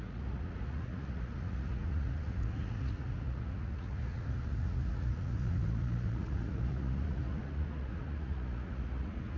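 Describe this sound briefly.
Steady road traffic from cars on the street beside the walkway.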